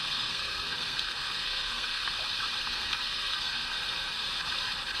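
Steady thunderstorm rain falling: an even hiss.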